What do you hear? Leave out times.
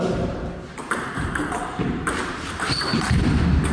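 Table tennis rally: a string of sharp clicks of the ball against the bats and the table, ringing a little in a large hall, over background talk.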